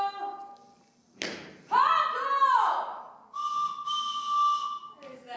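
Whistle-like pitched calls: short calls that glide up and down, then one long steady tone from about the middle, then another gliding call near the end.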